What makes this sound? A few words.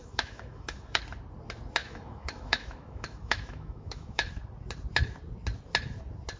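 clicks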